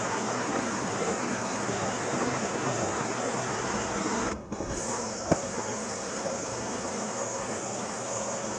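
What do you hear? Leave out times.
Shallow rocky mountain stream rushing and splashing over stones, a steady noise of flowing water.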